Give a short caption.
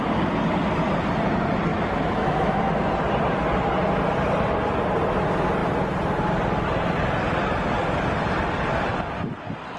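Boeing 777-300ER's twin GE90 turbofan engines running loud and steady as the airliner moves down the runway for takeoff, a dense rushing jet noise with some held tones underneath.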